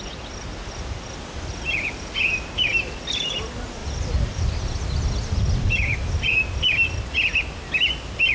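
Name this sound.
bird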